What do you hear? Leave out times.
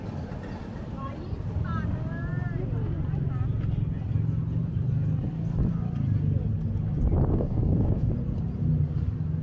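Busy street-market ambience: passers-by talking over a steady low rumble of traffic, with a few short knocks later on.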